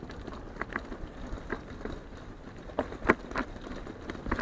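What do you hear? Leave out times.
Bicycle rolling along a leaf-strewn dirt track: a low steady tyre rumble with scattered irregular clicks and crackles.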